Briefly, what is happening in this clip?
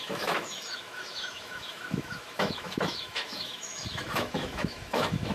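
Irregular sharp knocks and clicks, about a dozen scattered through.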